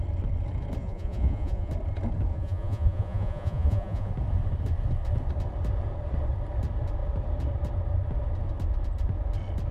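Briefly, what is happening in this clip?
Wind rumbling on the microphone of a gravel bike in motion, over a steady hum of tyres rolling on the trail, with scattered faint ticks.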